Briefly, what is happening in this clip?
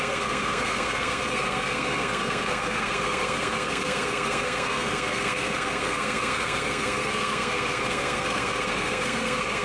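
A mini tractor's engine idling steadily, with an even, unchanging note.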